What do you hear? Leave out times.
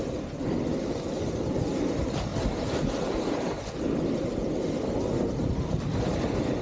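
Snowboard sliding at speed over groomed piste snow: a steady rushing scrape mixed with wind on the microphone.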